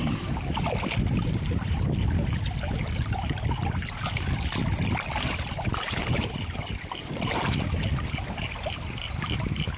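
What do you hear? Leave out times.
Creek water rushing and splashing through an aluminium gold sluice fitted with a dream mat, close to the microphone, with a heavy low rumble.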